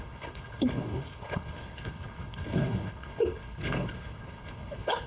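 A puppy making short barks and growls, then a quick run of high-pitched yips near the end.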